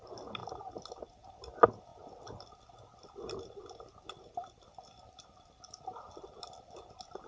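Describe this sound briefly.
Muffled underwater water movement, a shifting gurgling wash from a snorkeler swimming and diving over the reef, heard through the camera's housing.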